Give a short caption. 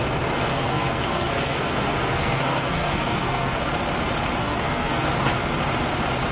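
Fire engine's diesel engine running steadily at the scene, a low hum under a constant hiss.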